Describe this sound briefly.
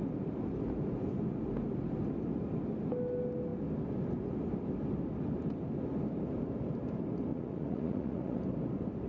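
Airbus A320-232 cabin noise in the initial climb after takeoff: the steady rumble of its IAE V2500 engines and rushing air, heard from a window seat over the wing.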